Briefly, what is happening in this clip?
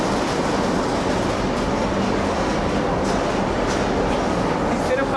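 Loaded intermodal freight wagons carrying lorry trailers rolling past as the train departs, a steady rumble of wheels on rail that grows slightly louder.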